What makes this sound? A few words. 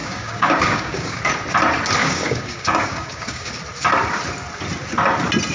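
harbour crowd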